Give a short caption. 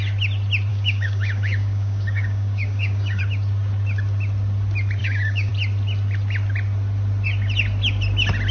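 Ducklings and goslings peeping: many short, high peeps in quick runs, now more, now fewer, over a steady low hum.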